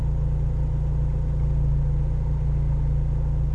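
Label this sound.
car engine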